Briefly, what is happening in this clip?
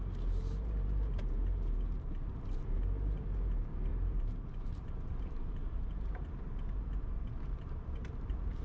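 Steady low rumble of a car driving, engine and tyre noise heard from inside the cabin.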